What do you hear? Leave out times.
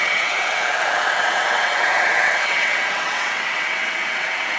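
Revlon One-Step hot-air brush (hair dryer and volumizer) running steadily: a loud rush of blown air with a high motor whine, as it is worked through the hair.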